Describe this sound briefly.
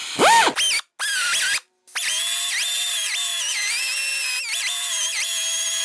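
Pneumatic right-angle die grinder with an 80-grit Roloc disc grinding old paint and body filler off a truck hood.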